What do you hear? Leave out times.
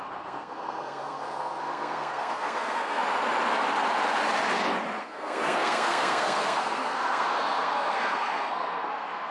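2018 Porsche Cayenne Turbo's twin-turbo V8 and tyres as the SUV drives by.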